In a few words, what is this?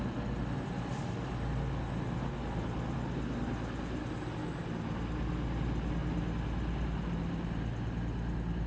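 diesel train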